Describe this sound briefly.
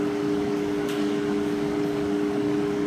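Holztek PRO-R4F four-head CNC nesting router running.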